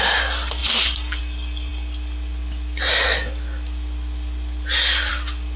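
A man's audible breaths into a close microphone: two short ones at the start, then single breaths about three and about five seconds in, over a faint steady electrical hum.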